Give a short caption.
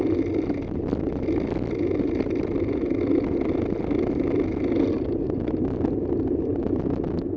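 Steady rumble of a vehicle driving along a road.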